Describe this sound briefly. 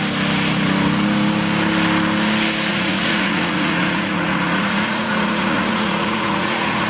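Pulling tractor's turbocharged diesel engine running at full throttle under load, hauling the weight-transfer sled, the note steady.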